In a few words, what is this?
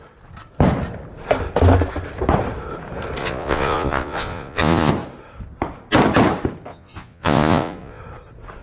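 gunshot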